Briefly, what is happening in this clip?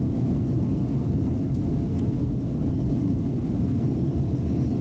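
Jet airliner cabin noise in flight: the engines and the airflow over the fuselage make a loud, steady, even rumble that doesn't change.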